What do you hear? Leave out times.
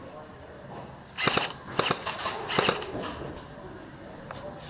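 Airsoft guns firing in rapid bursts of sharp clicks.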